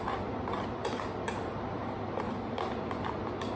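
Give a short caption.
Chopsticks clicking and scraping against a plastic food container while someone eats straight from it.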